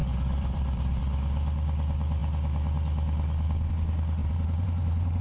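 Indmar Monsoon 350 marine V8 inboard running steadily at idle, drawing propylene glycol antifreeze through its raw-water inlet to winterize the cooling system.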